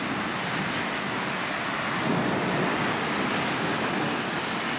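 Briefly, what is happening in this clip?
Heavy rain pouring down onto a paved street, a dense steady hiss whose tone shifts abruptly several times.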